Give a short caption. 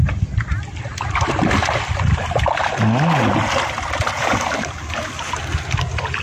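Shallow pond water splashing and sloshing as a seine net is hauled in by hand, with the trapped catch thrashing inside the net.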